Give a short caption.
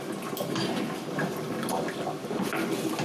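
Spoon stirring thick tomato stew in a stainless steel pot.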